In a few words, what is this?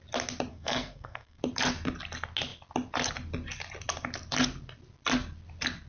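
slime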